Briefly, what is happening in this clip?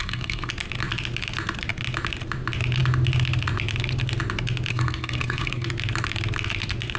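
Continuous typing on a Mode Sonnet mechanical keyboard with lubed Prevail Epsilon switches, an aluminium plate and GMK Olive keycaps: a steady, rapid run of keystroke clacks with a few brief pauses.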